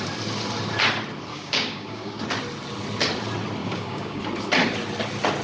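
Salt pouch packing machine running: a steady hum with sharp clacks from its sealing and cutting action, coming in pairs about two-thirds of a second apart, twice.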